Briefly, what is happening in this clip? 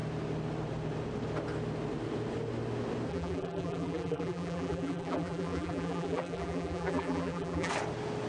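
A narrow-gauge train's engine runs steadily while it rolls along the track.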